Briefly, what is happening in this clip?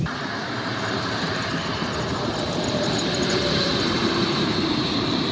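Bus traffic.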